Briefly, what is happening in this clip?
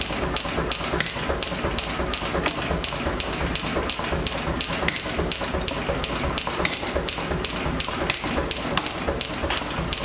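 Steel hammer blows striking a red-hot bar on an anvil in a quick, even rhythm, over a steady rushing noise.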